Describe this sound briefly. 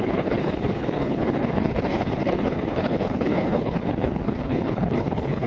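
Wind rushing over the microphone of a skier's body-worn camera on a downhill run, mixed with the steady slide of skis over snow.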